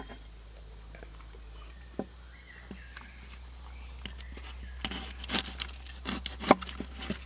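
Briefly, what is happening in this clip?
Cleaver knife slicing red chili peppers on a wooden cutting board.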